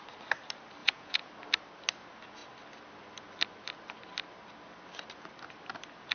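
Alcatroz Xplorer Dock 2 Bluetooth keyboard being clicked: a string of sharp clicks at uneven intervals, in loose clusters, from about half a second in until near the end.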